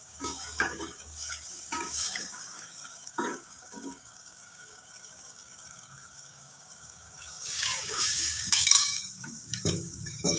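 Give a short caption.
Wooden spatula stirring in an aluminium pressure cooker pot, scraping and knocking against the metal sides in irregular strokes.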